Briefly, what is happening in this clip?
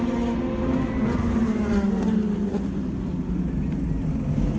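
Race car engines running at speed on a circuit, several engine notes overlapping.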